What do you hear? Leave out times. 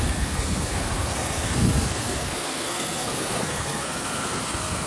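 Steady rushing hiss.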